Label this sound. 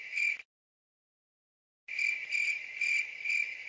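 cricket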